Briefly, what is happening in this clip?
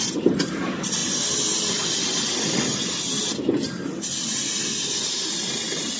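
Fiber laser cutting machine cutting 3 mm mild steel sheet.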